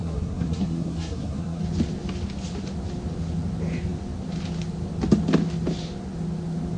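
A steady low machinery hum with a few overtones, under scattered rustles and small clicks from gloved hands handling something, the loudest cluster about five seconds in.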